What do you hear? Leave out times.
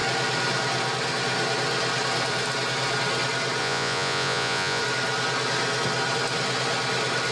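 Metal lathe running with a steady, unbroken machine hum from its motor and spindle drive.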